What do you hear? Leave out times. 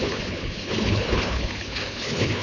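Swimmers kicking and splashing in a pool: continuous splashing water.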